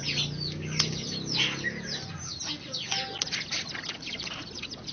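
Small birds chirping over and over in quick downward-sweeping calls, with a few sharp clicks of a tool on the metal of a motorcycle brake master cylinder as a retaining clip is pushed into it.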